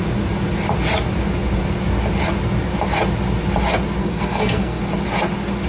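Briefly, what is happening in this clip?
Chef's knife cutting red potatoes into wedges on a wooden cutting board.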